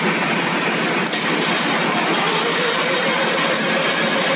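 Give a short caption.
Deutz 620 V12 engine running steadily at a loud, constant level.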